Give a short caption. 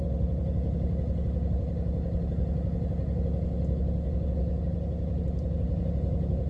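A fishing boat's engine running steadily with an even, deep drone.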